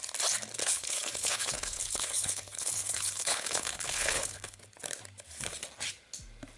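Foil wrapper of an Upper Deck hockey card pack crinkling and tearing open in the hands. It makes a dense crackle for about five seconds, then dies down to fainter handling rustle near the end.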